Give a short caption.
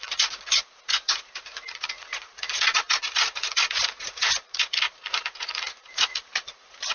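Scattered small clicks and ticks of hand work on a Jeep Cherokee XJ's plastic grille as it is unscrewed and unclipped.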